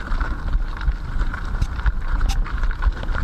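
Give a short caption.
Mountain bike ridden fast along a rough forest dirt track: heavy wind buffeting on the action camera's microphone over the rumble of knobby tyres, with frequent short clicks and rattles from the bike going over bumps.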